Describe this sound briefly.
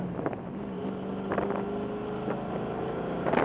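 Interior sound of a 1969 Plymouth Road Runner's bored-out 440 V8 under way through its four-speed manual.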